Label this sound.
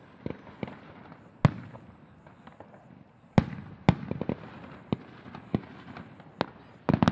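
fireworks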